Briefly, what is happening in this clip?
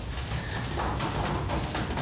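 Cloth rubbed hard over a painted truck body panel, scrubbing polishing compound into the double-sided tape residue left where a body side molding came off: a run of short, irregular rubbing strokes, a few louder than the rest.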